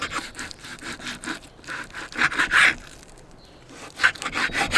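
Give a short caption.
Kitchen knife cutting beef into cubes on a cutting board.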